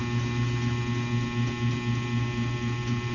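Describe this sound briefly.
Steady low hum with a few faint ticks; no distinct event.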